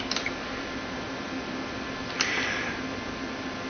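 A few light metallic clicks near the start and one sharper clack about two and a half seconds in, as a small steel rod is handled and fitted at the mini lathe's chuck, over a faint steady hum.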